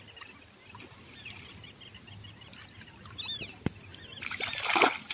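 A hooked fish splashing and thrashing in the shallows at the bank as it is pulled out on the line: one short burst of splashing about a second before the end, with a sharp click just before it.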